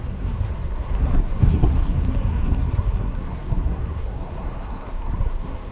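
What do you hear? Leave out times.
Honda Hornet 900 motorcycle pulling away from standstill, its engine note rising as it accelerates.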